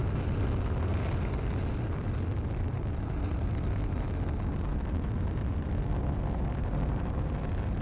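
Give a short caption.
Falcon 9 rocket's nine first-stage Merlin engines firing during the climb just after liftoff.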